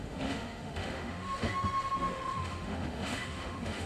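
Manx Electric Railway crossbench tramcar and four-wheel wagon rolling slowly over pointwork, the wheels clicking over rail joints and crossings. A steady high squeal from the wheels on the curve starts about a second in and lasts over a second, then comes again briefly near the end.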